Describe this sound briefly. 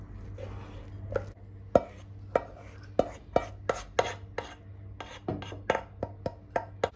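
Kitchen handling sounds.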